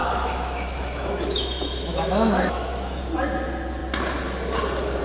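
Doubles badminton rally: sharp racket hits on the shuttlecock about once a second, with shoes squeaking on the court mat between them, in a large echoing hall.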